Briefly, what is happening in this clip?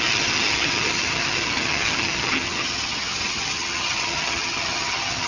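Homemade log bandsaw sawmill running steadily: a constant low machine hum under a hiss.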